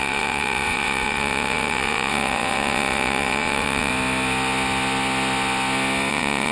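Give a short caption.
Ducati 1199 Panigale's 1198 cc L-twin engine running hard at high revs, with wind rushing past the bike.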